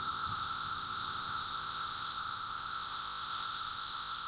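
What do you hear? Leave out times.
Chorus of Brood X periodical cicadas (Magicicada).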